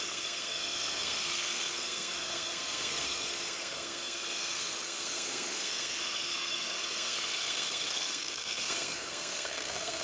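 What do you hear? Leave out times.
Electric hand mixer running steadily, its two beaters whirring through thick cheese-tart batter in a bowl.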